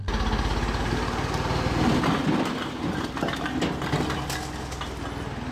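Massey Ferguson MF-40 backhoe's engine running, with bricks clattering and crunching as the loader bucket scoops into the brick pile on gravel. The sound cuts in abruptly just after the start.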